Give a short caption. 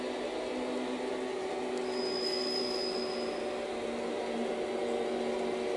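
HO gauge model train running on the track: a steady whir of the locomotive's motor and the wheels rolling on the rails.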